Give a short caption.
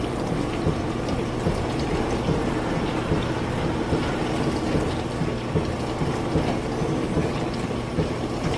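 Frigidaire LFBD2409LF2B dishwasher in the wash-heat step of its diagnostic test cycle: the wash motor hums steadily while water sprays and splashes inside the closed tub.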